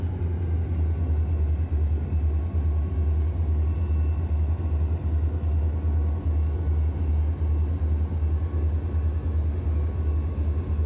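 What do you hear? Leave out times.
Train passing close by: a loud, steady low rumble with fast rhythmic pulsing.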